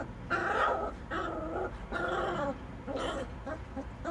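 Four-week-old Caucasian Shepherd puppies giving a run of short yips and small barks, about half a dozen in a row.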